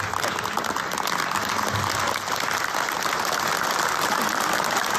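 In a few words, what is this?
clapping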